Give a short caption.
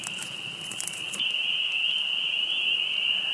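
Chorus of spring peepers.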